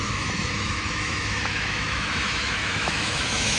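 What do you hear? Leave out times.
Road traffic: several cars pass one after another, each swelling and fading, over a steady background of traffic noise.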